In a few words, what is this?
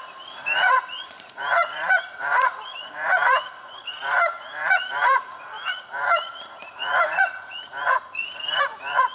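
goose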